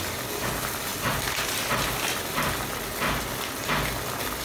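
Water at a rolling boil in a stainless steel pot, a steady hiss with scattered pops and bubbles, with two blocks of instant noodles cooking in it.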